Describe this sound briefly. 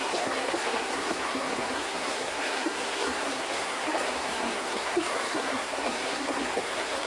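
Water flowing steadily in a stream, with a few faint light clicks over it.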